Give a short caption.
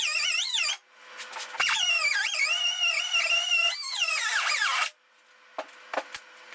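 Air-powered cut-off tool spinning a small abrasive wheel through the rusted sheet-steel skin of a truck door bottom.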